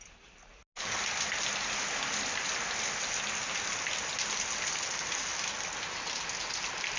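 Heavy rain falling on a wet concrete courtyard: a steady hiss with scattered sharp drips and splashes. It begins abruptly about a second in, after a moment of faint quiet.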